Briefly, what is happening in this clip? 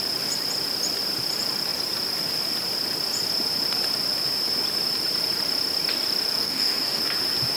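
Insects trilling in one steady, high continuous buzz.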